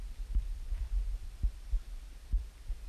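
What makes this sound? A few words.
camera handling noise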